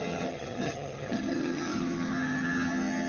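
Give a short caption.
Husqvarna WR 125 two-stroke enduro motorcycle engine being ridden.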